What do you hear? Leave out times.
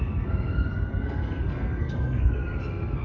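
A distant siren wailing in one long, slow rise and fall, over a steady low background rumble, with small birds chirping now and then.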